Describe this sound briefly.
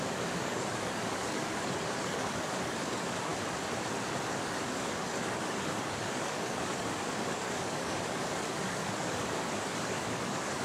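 Shallow mountain creek rushing over and between boulders: a steady, unbroken rush of water.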